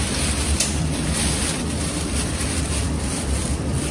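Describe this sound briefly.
Thin plastic shopping bag crinkling in short spurts as it is handled and wound around a handle.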